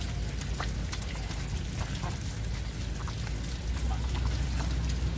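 Wet patter and dripping from plastic crates of freshly harvested live patin catfish, with scattered small wet slaps and clicks. A low rumble runs underneath and grows louder near the end.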